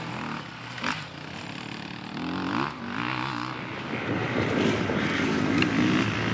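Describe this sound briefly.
Enduro dirt bike engines revving up and down, the pitch rising and falling with throttle and gear changes as the bikes pass.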